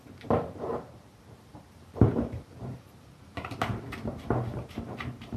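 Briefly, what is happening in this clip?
Scattered clicks and light knocks from handling an ABB A26-30-10 contactor's plastic housing while a wire is fed into its screw terminal and worked with a screwdriver.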